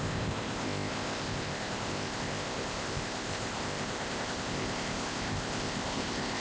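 The Yamuna river rushing: a steady, even roar of fast-flowing water that grows slightly louder.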